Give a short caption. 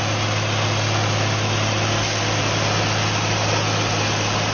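Ingersoll-Rand DM45 crawler blast hole drill running while drilling: a loud, steady drone from its Cummins N14 diesel engine and air compressor.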